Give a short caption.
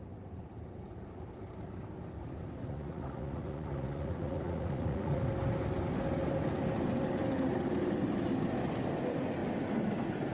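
Locomotive-hauled train approaching and passing through the station, growing steadily louder as it nears.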